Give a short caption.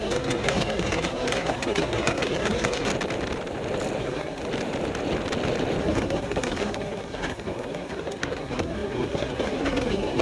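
Wind rushing over the microphone of a camera on a road bike ridden at speed, a steady rush with frequent crackles, over the rumble of the tyres on tarmac.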